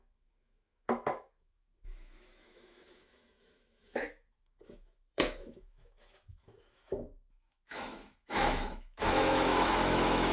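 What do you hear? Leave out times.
A foam shower curb being cut and handled: a string of short cutting, scraping and knocking sounds.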